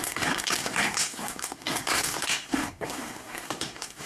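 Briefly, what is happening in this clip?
Bead-filled crunchy slime being squeezed and kneaded by hand, giving dense crinkling and crackling.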